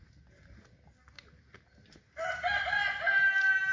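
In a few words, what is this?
rooster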